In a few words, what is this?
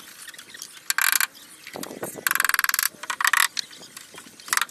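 power drill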